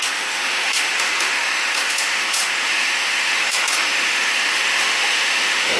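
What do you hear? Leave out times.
Coal forge fire hissing steadily, with sharp pops, crackles and clinks as the burning coals are worked with a long iron poker.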